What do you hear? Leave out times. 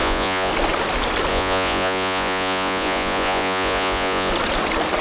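Shallow rocky mountain stream flowing over stones, a steady rush of water with small splashes and drips scattered through it.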